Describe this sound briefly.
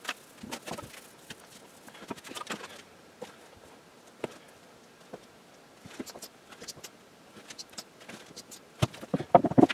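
Oak boards being handled on a workbench: scattered light taps and knocks.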